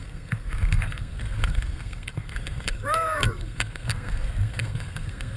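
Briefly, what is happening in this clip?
Snowboard running through deep powder: a low rushing rumble of snow under the board and wind on the microphone, with scattered small knocks.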